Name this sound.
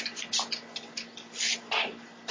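bike rack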